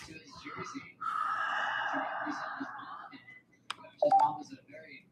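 A person's breathy, whispered voice lasting about two seconds, followed near the end by a brief voiced sound, with a few faint clicks in a small room.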